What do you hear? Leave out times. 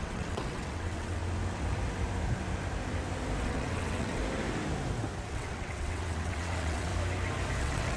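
Road traffic going by, engine noise swelling and fading as vehicles pass.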